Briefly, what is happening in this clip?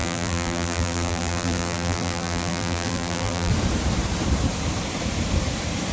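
Waterfall pouring into a rock pool: a steady, loud rush of falling water.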